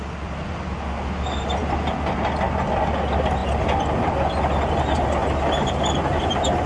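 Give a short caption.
Bulldozer's diesel engine running steadily.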